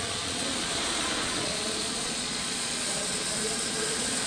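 Steady hum and hiss of machinery running in a milk chilling plant, the refrigeration and cooling equipment of the bulk milk chiller. A small low thump comes near the end.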